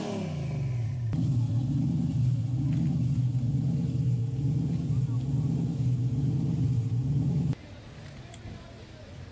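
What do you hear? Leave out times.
Ford Mustang Cobra's V8 being revved in quick repeated blips, each rising and falling.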